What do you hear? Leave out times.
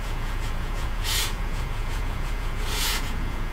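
A few faint, soft swishes of a paintbrush stroking watercolour paper.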